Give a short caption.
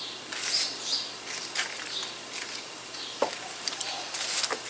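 Wooden beehive frames and box being handled: scraping and light knocks as a comb frame is lifted out and set aside.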